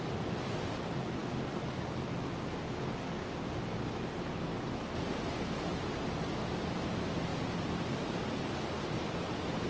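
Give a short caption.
A thick stream of grain mash pouring and splashing into a fermenting vat, a loud steady rushing.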